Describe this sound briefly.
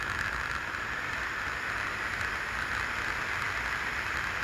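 Radio-controlled model jet flying past.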